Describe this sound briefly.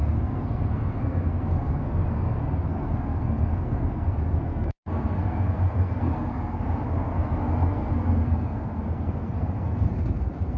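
A vehicle on the move.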